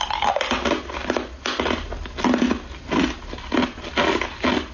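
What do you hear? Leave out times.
Hard ice cubes being bitten and chewed, crunching between the teeth close to the microphone.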